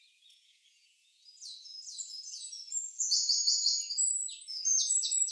Soundscapes > Nature
A recording from Hopwas woods. Edited using RX11.